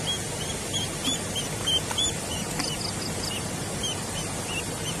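A duckling tied on a fishing line as live bait, peeping over and over: short, high chirps about three a second, over a steady background hiss.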